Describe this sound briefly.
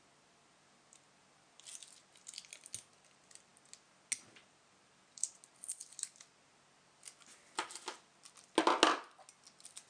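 Samsung SDI 18650 lithium-ion cells and their nickel strips and tape being handled and pulled apart from a laptop battery pack. The result is irregular clicks, scrapes and clatter.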